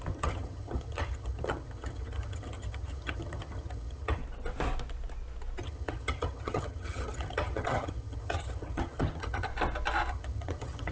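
Irregular light clicks and scrapes of a DIMM memory stick being worked out of its motherboard slot, jammed against the case's metal drive cage.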